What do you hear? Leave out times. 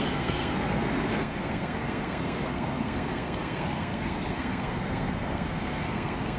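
The Alaknanda river in spate, its fast, muddy floodwater rushing with a loud, steady noise. The river is swollen by heavy rain in the mountains and running near its danger mark.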